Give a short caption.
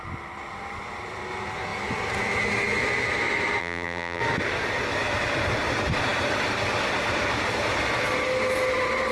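Stadler FLIRT electric multiple unit passing close.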